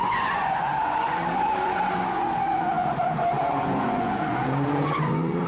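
Car tyres squealing in one long skid whose pitch sags slowly, over engines revving and changing pitch. The engines climb again near the end.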